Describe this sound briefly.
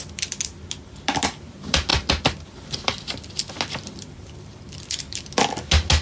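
Small plastic fidget toys, including a plastic rainbow slinky, handled and set down on paper sheets: several bursts of quick clicking and rattling from the slinky's plastic coils knocking together.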